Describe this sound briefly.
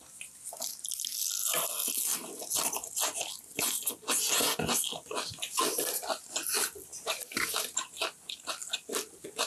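Close-miked chewing of raw yellowtail sashimi wrapped in laver.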